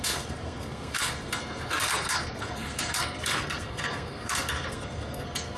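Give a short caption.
Electrical wires being handled and pulled at an open metal fluorescent light fixture.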